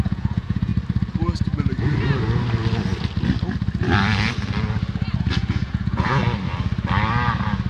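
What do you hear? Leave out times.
Steady low rumble of dirt bike engines running.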